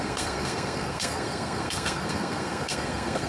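A series of light, sharp taps, about one a second, over a steady background hiss and a faint high-pitched tone.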